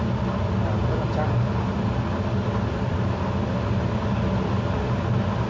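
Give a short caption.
Whole shrimp frying in hot oil in a stainless steel pan, a steady sizzle as they firm up and turn golden, with a steady hum beneath.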